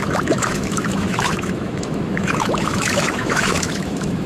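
Water splashing and sloshing in short, irregular splashes over a steady low hum.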